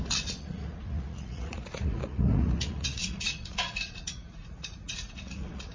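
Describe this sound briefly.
Scattered sharp metallic clicks and clinks from screws, nuts and the iron frame bars being handled and fastened by hand, over low rumbling handling noise.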